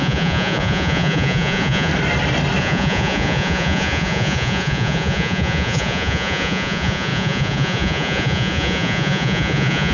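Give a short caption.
Freight train of open wagons rolling past, heard from inside a car: a steady low rumble of steel wheels on the rails.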